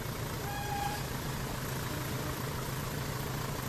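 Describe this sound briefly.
English Electric Class 20 diesel locomotive's turbocharged engine, heard close from the cab side window as the train moves off under power.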